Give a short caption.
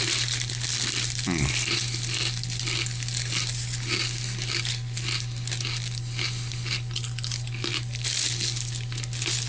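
Clear plastic snack bag crinkling and rustling as it is handled, in irregular crackles, over a steady low hum.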